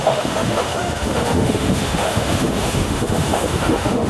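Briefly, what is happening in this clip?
Steam locomotive No. 85, a 4-4-0, running slowly with its carriages, mixed with steady wind buffeting the microphone.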